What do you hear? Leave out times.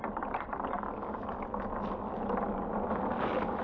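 Glass marbles rolling down wooden marble-run chutes, a steady rolling rumble with frequent clicks as they knock against each other and the track sides.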